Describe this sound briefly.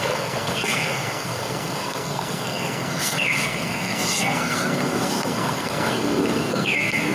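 Water splashing and sloshing as macaques swim in floodwater, in several separate bursts.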